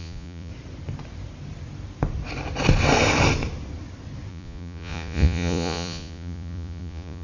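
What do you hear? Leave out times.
Cross-stitch needle and cotton thread drawn through 11-count stamped cross-stitch fabric.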